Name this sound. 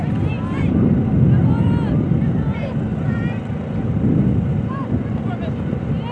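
wind noise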